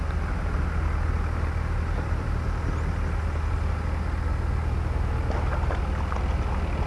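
Steady low rumble of wind buffeting the microphone. Faint rustling near the end as a mesh keep net is lifted from the water.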